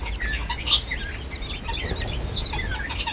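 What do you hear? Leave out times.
King quail chirping: short high peeps and chirps, some rising and falling, scattered irregularly over a faint low steady hum.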